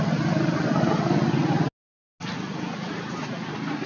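A low, steady motor rumble, cut by a half-second dropout to silence about two seconds in. After the gap it comes back quieter, with a thin high-pitched tone above it.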